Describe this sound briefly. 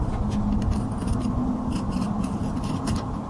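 Small scissors snipping thread ends inside a leather case, heard as faint scattered clicks of the blades over a low steady hum.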